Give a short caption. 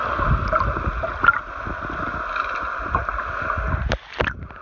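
Muffled underwater sound heard through a camera's waterproof housing: a steady drone with gurgling water and irregular low thuds and surges from movement in the water.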